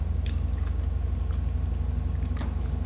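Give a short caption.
Eating at a table: chewing, with chopsticks and a wooden spoon clicking and scraping against an earthenware stew pot and bowls in scattered short knocks.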